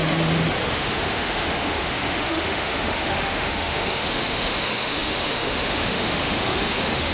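Steady, even rush of water spilling down a stepped indoor fountain cascade.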